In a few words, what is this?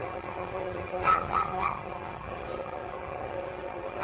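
siren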